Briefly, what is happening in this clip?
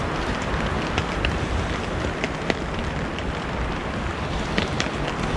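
Steady rain falling, an even hiss with scattered sharp raindrop ticks, and a low wind rumble on the microphone.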